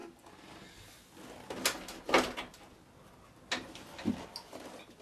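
Clips being taken off the suit's wooden frame and popped on elsewhere: about five short clicks and knocks, spread out.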